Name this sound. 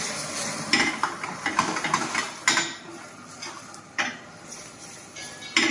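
spoon and pan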